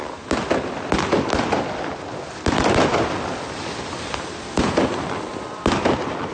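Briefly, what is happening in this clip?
Aerial fireworks bursting.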